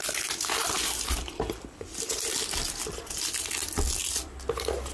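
Plastic wrapping being torn and peeled off a camera box, crinkling and crackling, with a thump about four seconds in as the box is set down on a table.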